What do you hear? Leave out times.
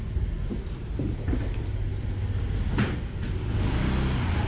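Low, steady rumble of a handheld camera carried on a walk along a wooden boardwalk, with a few sharp knocks and clicks.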